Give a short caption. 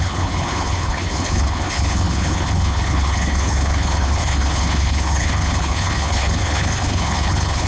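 1929 Ford Model A pickup's four-cylinder flathead engine idling steadily.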